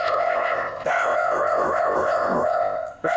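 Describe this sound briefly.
Small dog barking and howling loudly.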